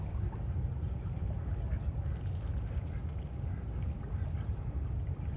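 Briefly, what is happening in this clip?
Waterfowl calling.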